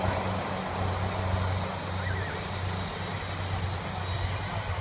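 Diesel multiple-unit passenger train running along the sea wall as it moves away, its engines giving a steady low drone over a background hiss of surf and beach.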